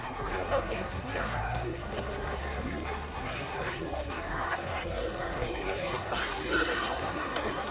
Reading, Primary school.
End of school day. Parents and children in playground.
Reading, UK, 4 March 2011, 15:13